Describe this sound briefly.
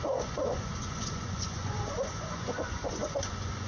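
Bantam chickens clucking.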